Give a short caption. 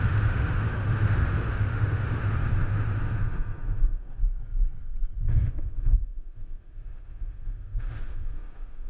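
Air rushing over the skydiver's camera microphone under a parachute canopy.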